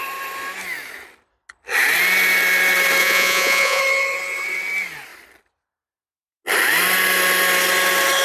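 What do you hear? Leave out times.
Stihl electric chainsaw plunge-cutting into a wooden pumpkin carving to cut out an eye.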